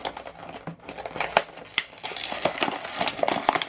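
Plastic toy packaging being crinkled and torn open by hand: a clear blister and printed plastic wrapper giving irregular crackles and snaps.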